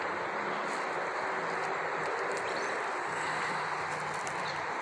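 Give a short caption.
Steady outdoor background noise under trees, with a few faint, short bird chirps.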